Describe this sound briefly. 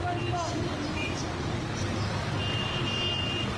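Busy road traffic of auto-rickshaws and motorbikes.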